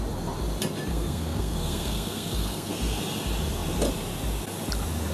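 Bacon strips sizzling in a hot ridged grill pan, the hiss getting stronger about a second in as more strips are laid in, with a few light clicks from metal tongs.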